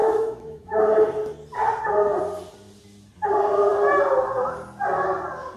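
American Foxhound baying: five long, drawn-out bawls in quick succession, with a short pause after the third.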